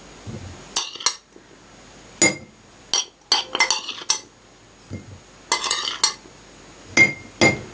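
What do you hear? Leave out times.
A metal utensil clinking against a glass jar and a plate as carrot pieces are put into the jar, in scattered sharp clinks and short quick clusters.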